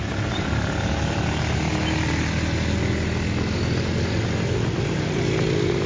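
Steady drone of motor traffic passing close on a rain-wet road: motorcycle and car engines running with a hiss of tyres on the wet surface, with no sharp events.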